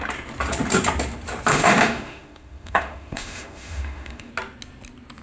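Pliers working the wire terminals off a microwave oven's in-line fuse holder: scraping and rattling of metal and plastic for a couple of seconds, then a few separate sharp clicks.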